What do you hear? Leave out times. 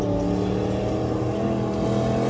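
Drag race car's engine running hard at high revs down the strip, its pitch dipping briefly a few times.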